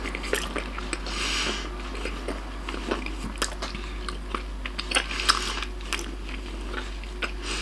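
A toothless man chewing slices of grilled pork belly, with irregular mouth clicks and smacks.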